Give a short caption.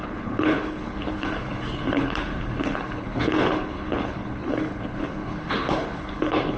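Pieces of baked clay earthenware (clay lamp and pot shards) being bitten and chewed close to a lapel microphone.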